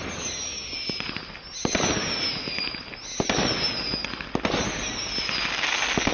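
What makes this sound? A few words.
firework cake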